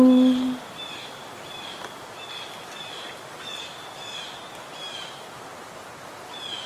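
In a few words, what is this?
bird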